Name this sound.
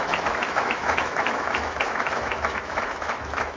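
applause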